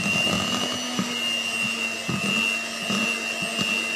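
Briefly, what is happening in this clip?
Miyako electric hand mixer running steadily, its beaters whisking cake batter in a metal bowl, with a high motor whine and many short knocks.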